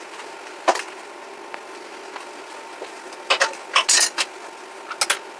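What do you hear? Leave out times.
Hand tools and loose parts clicking, clattering and rattling as a moped is taken apart.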